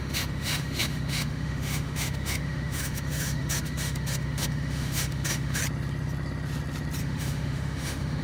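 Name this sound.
knife scraping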